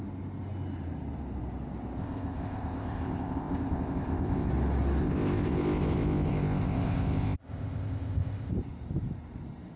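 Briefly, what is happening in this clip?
Articulated city buses running past in the street. First a bus passes close by, its engine note rising and falling. After a cut another bus approaches.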